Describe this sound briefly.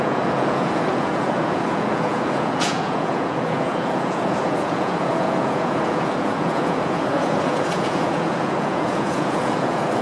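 Steady rushing background noise of an underground station.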